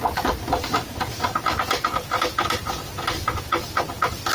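Screwdriver turning a small screw into the amplifier's metal rear panel, fastening the input-jack board back in place: a quick, irregular run of light ticks and clicks, the sharpest one near the end.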